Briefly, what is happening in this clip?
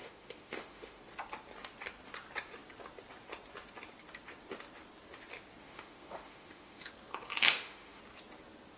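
Close-miked chewing and biting of a Nutella-and-strawberry pizza slice: many soft, wet clicks and smacks of mouth and lips.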